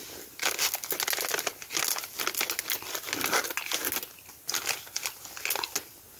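Crinkling and rustling of a plastic biscuit wrapper being handled: a run of quick, irregular crackles that starts about half a second in and goes on for several seconds.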